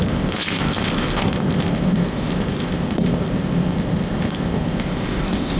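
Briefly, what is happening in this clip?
Wood fire crackling: a few sharp, scattered pops over a faint steady hiss.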